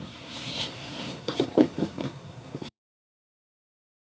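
Plastic clamp pieces sliding and clicking against a metal tube as they are shifted into position, a few short knocks about one and a half to two and a half seconds in. The sound then cuts off abruptly to total silence.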